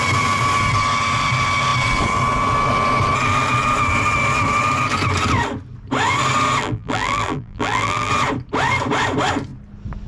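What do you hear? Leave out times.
Electric anchor windlass hauling in the anchor chain.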